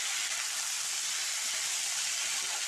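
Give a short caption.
Diced potatoes sizzling steadily in hot oil in a kadhai while a spatula stirs them.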